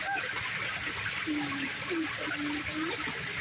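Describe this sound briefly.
Water trickling steadily over stones in a small irrigation channel, with quiet voices talking in the background.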